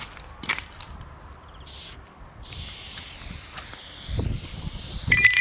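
Aerosol spray paint can hissing as silver paint goes onto a wall: a few short sprays, then one longer spray of about two seconds. A brief high squeal and some low rumbling thumps come near the end.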